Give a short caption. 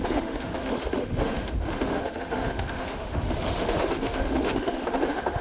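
Electric mountain bike ridden fast down a dirt trail.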